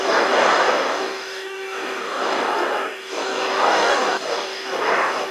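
Aircraft noise heard from on board a camera aircraft: a steady engine tone under rushing air that swells and fades about every second or so.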